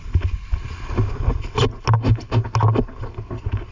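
Footsteps on beach sand, a string of uneven thuds and scuffs over a low rumble.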